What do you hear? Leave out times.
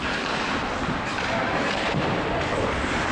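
Hockey skates scraping and carving on rink ice, with scattered clacks of sticks and puck.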